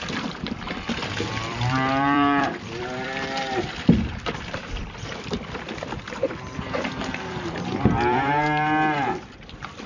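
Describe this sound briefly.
Holstein calves bawling, several drawn-out calls spread through.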